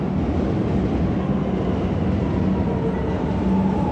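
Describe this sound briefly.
Madrid Metro electric train pulling into an underground station as it slows. Its motor whine falls steadily in pitch over the rumble of the wheels and a steady low hum.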